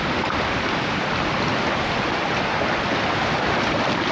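Steady wash of choppy lake water lapping against a boat's hull.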